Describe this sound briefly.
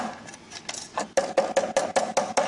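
Hammer tapping a thin metal strip on a wooden bee box to bend it into an entrance gate.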